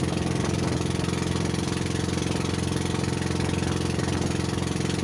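A motorized outrigger boat's engine running steadily, with a constant even drone and no change in speed.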